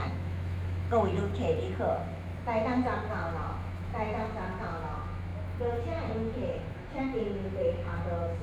broadcasting sound in the station, Dialogue between tourists, From the platform via underpass, Go to the exit of the station, Binaural recordings, Zoom H4n+ Soundman OKM II
15 January, ~14:00